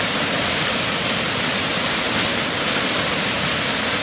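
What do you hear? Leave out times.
Loud, steady rush of white water pouring over a waterfall.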